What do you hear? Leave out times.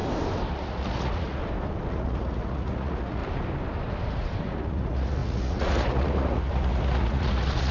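Wind rushing over a skydiver's camera microphone during the parachute descent under an open canopy.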